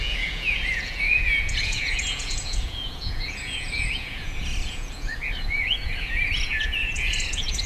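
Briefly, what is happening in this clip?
A chorus of many small birds chirping and singing at once, short quick overlapping calls, over a low steady rumble.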